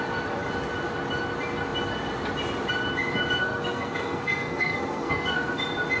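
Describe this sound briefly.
Ambient soundscape.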